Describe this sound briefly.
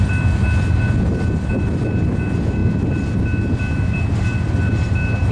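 Freight cars of a long manifest train rolling past: a steady loud rumble of steel wheels on rail.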